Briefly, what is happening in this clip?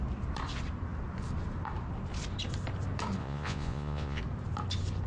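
Pickleball paddles striking a hard plastic ball: sharp pops at irregular intervals, some loud and close, some fainter, over a steady low rumble.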